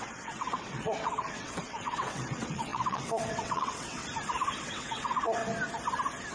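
Birds calling in the background: short, quick runs of chirps about once a second, and a louder call with two held notes about every two seconds.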